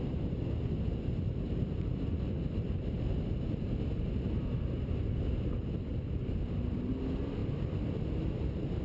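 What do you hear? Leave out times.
A car engine pulling hard through an autocross course, largely buried under a heavy, steady wind rumble on the camera microphone; its faint pitch rises and falls several times as the car speeds up and slows between cones.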